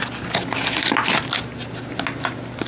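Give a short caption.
Pleated paper cupcake-liner wrapper crinkling and crackling in irregular rustles as fingers try to peel it off a foam squishy sandwich, the liner glued fast to the foam.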